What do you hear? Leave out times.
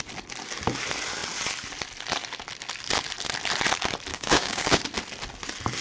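Foil wrappers of Bowman baseball card jumbo packs crinkling steadily as the packs are handled and opened, with many small clicks from trading cards being flicked and sorted into stacks.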